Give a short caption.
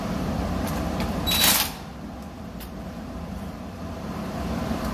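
Steady low mechanical hum, like a fan or air-conditioning unit running.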